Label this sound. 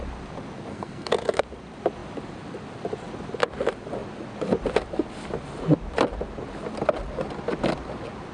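wood knocking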